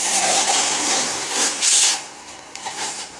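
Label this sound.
foam sheet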